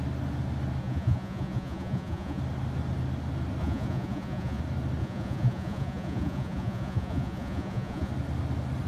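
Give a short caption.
Terex RH170 mining front shovel running, a loud steady low engine drone.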